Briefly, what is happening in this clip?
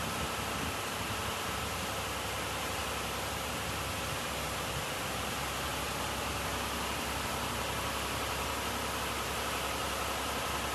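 Mark VII Merchandiser in-bay automatic car wash running a cycle.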